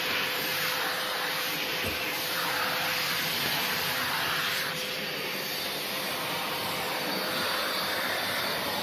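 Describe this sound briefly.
FCM Soteco commercial vacuum cleaner running steadily, its motor holding a steady whine under the rush of air, while the floor tool is pushed back and forth over a laminate floor, the suction noise swelling and easing with each stroke.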